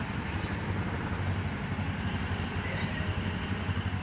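Small gasoline engine of a Disneyland Autopia ride car running steadily under way, a constant low rumble with rattling.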